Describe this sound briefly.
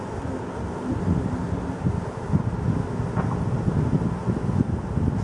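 A steady low hum runs throughout.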